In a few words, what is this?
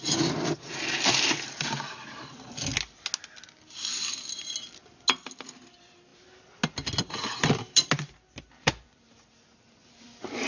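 cat food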